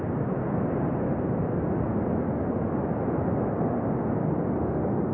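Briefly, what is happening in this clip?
Jet engine noise from a Sukhoi Su-35 fighter's twin afterburning turbofans during a flying display.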